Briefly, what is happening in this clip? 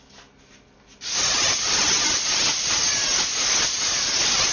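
Hand-held grinder working steel tubing in several long runs with short pauses.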